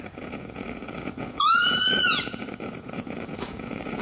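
A single short, high-pitched animal call, rising, holding and falling in pitch, about one and a half seconds in, over faint room noise.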